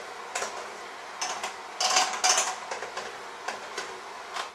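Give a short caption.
Electric hand mixer running in a stainless steel bowl.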